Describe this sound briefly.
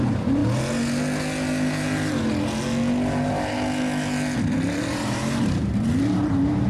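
Mud truck engine running at high revs, its pitch sagging and climbing back again and again as it works under load.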